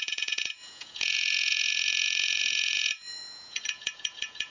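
Voice coil actuator of a Seagate hard drive, driven through an amplifier by a low-frequency test tone, snapping its head arm back and forth in a fast, even run of sharp clicks. About a second in the clicks speed up into a dense, high buzzing rattle for about two seconds, then stop and come back as a slower even ticking.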